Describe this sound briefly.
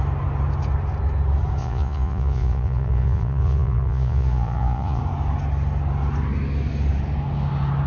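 Steady low engine hum of motor traffic, unchanging throughout.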